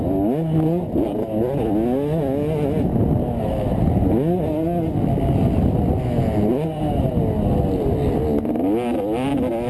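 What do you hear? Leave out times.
Motocross dirt bike engine heard from the bike itself, revving hard and dropping back over and over as the rider accelerates and backs off around the track.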